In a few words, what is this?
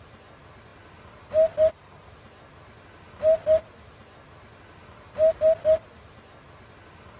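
hoopoe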